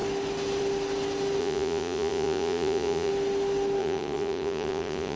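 CNC router spindle running with a steady high whine over an even hiss while it machines a board.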